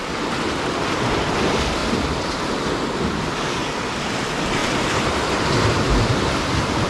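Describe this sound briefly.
Sea surf washing and sloshing among the concrete tetrapods of a breakwater, a steady rush of water with wind on the microphone.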